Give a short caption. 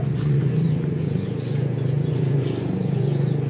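Litter of puppies nursing from their mother: a busy run of suckling and smacking sounds, with short high squeaks scattered over it.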